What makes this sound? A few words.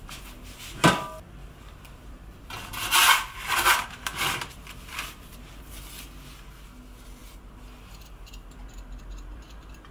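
pizza peel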